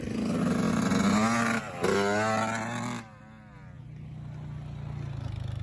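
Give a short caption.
Dirt bike engine revving as it pulls away, its pitch rising and falling.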